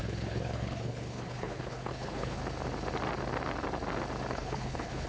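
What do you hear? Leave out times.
Yamaha Ténéré 700's parallel-twin engine running as the motorcycle is ridden along a road.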